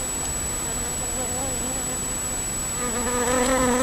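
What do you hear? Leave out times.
A flying insect buzzing, its drone wavering in pitch; it stays faint.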